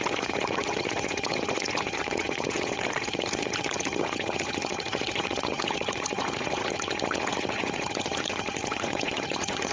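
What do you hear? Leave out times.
Small electric water pump whining steadily while water runs through a hose into a plastic tank, over a fine crackle of trickling water.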